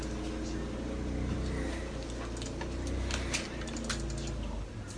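A computer keyboard clicking a few times as keys are tapped, over a steady low hum that drops away near the end.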